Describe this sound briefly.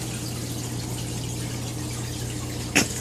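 Aquarium filter running: water trickling into the tank over a steady low hum.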